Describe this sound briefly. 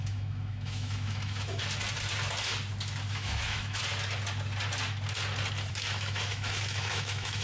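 Newspaper rustling and crinkling in short handling strokes while sheets are moved about, over a steady low hum.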